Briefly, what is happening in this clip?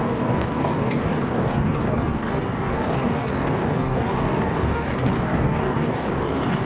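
Bus engine and tyre and road noise heard from inside the cab as the bus drives along at a steady pace. The sound is a steady, even hum with a faint high whine running through it.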